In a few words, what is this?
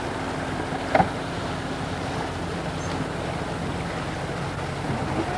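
boat engine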